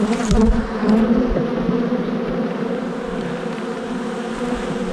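Honeybee colony buzzing steadily from an open hive full of bees, a continuous hum. A single short knock sounds about half a second in.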